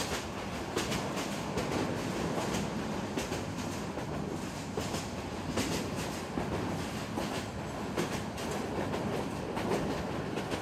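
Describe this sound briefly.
Train running along the track, its wheels clattering over the rail joints in a steady clickety-clack, heard from on board.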